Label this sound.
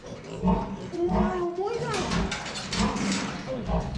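pig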